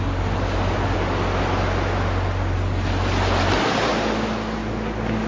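Small waves washing up onto a sandy beach, the wash of surf swelling about three to four seconds in.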